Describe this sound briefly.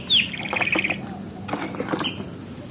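Water splashing and dribbling off plastic toy vehicles being washed in a tub, with repeated bird chirps.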